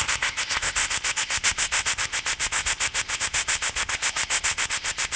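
GhostTube ghost-box app's sweep static: hiss chopped into rapid, evenly spaced pulses, several a second, strongest in the highs. This is the scanning noise that the app pulls supposed spirit words out of.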